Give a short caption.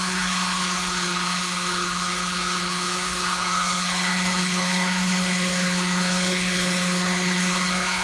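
Genesis corner palm sander's electric motor running at speed with a steady hum, its pad sanding the wooden rail of a bench.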